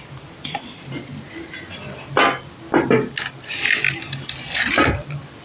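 Irregular clicks, knocks and scraping of battery plates, crumbly debris and a glass filler slab as a cell block is pried out of a cut-open battery case. A crackling scrape comes about midway, and sharper knocks come a little before and after it.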